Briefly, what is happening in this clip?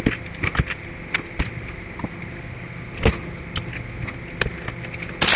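Scattered light clicks and taps as capacitor strips with copper wire leads are handled and set down on cardboard.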